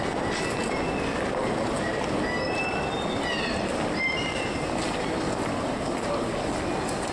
birds, kids, Viru street, Tallinn
birds, kids, street, Tallinn